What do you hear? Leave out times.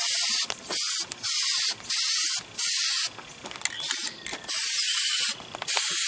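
Rust-Oleum aerosol spray paint can hissing in many short bursts, with a few longer sprays, as a coat of red paint goes on.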